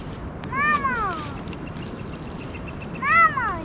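Goat kid bleating twice, about a second in and again about three and a half seconds in; each call is short, rising and then falling in pitch.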